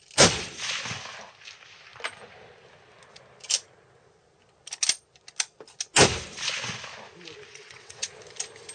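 Two loud rifle shots about six seconds apart, each ringing on for about a second under the covered firing line. Between them come a few sharp metallic clicks.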